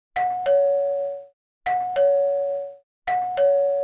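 A two-tone "ding-dong" doorbell-style chime sounded three times, about a second and a half apart, each a higher note followed by a lower one.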